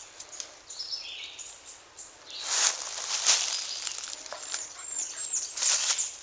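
Rustling and crunching of dry fallen leaves in short bursts, loudest about two and a half seconds in and again near the end, with a few faint high bird chirps in the background.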